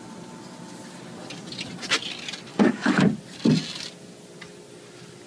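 A short run of knocks and clunks with some scraping, about one and a half to three and a half seconds in, as a paneled door or cupboard door is handled; the rest is a faint low room hum.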